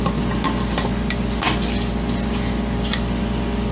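A few light clicks and knocks of small objects being handled on a wooden workbench, the loudest about one and a half seconds in, over a faint steady electrical hum.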